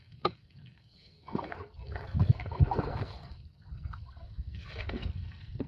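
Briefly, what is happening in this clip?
Shallow seawater sloshing and splashing around a reef rock, with sharp knocks of a metal tool striking and prying at the coral rock.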